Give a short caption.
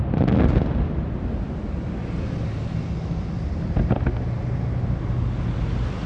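Aerial firework shells bursting.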